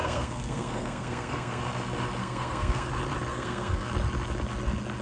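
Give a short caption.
Steady low electrical hum with faint fizzing and crackling from a powered cable TV converter circuit board shorting out in wet, salted soil.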